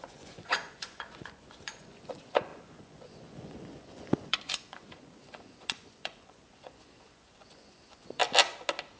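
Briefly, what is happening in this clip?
Plastic spark plug cover being fitted onto a Mercury 115 outboard engine: scattered clicks, knocks and light rattles of hard plastic and tools.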